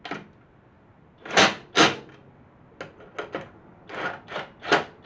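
Impact wrench run in a series of short, sharp bursts, tightening a nut on the steering tower mount, with two loud bursts about a second in and more toward the end.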